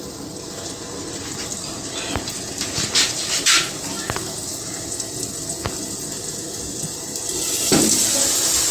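Tomatoes and onions simmering and sizzling in a covered karahi, a steady hiss with a few sharp pops and clicks. Near the end the glass lid is lifted and the sizzle gets louder.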